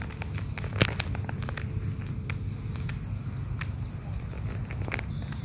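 Scattered light clicks and crackles of dry vegetation being brushed and stepped through, with a sharper click about half a second in, over a steady low rumble.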